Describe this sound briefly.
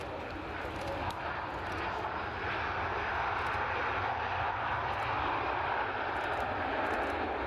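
Boeing 737-800's CFM56-7B jet engines in reverse thrust during the landing rollout.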